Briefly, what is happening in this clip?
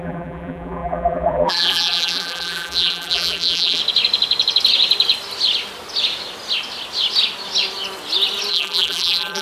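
Honeybees buzzing, with birds chirping in quick high bursts and a short trill.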